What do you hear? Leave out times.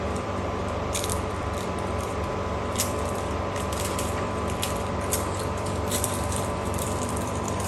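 Steady hum of room tone, with scattered small sharp clicks and crinkles of plastic snack containers being handled.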